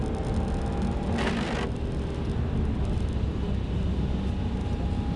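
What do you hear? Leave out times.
BMW E46 M3's straight-six engine running at speed, heard inside the cabin.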